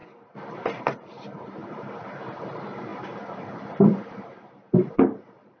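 A person drinking water from a plastic gallon jug: water sloshing and gulping for about three and a half seconds, ending in a loud short sound about three and a half seconds in as the drink stops, then two short sharp sounds a second later.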